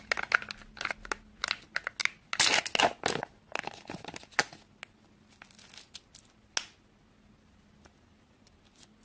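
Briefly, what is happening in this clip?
Kinder Joy egg packaging handled close up.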